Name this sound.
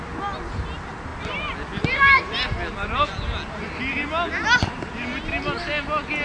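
children shouting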